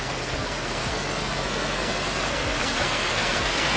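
Ornamental fountain jets splashing into their basin: a steady rush of falling water that grows a little louder toward the end.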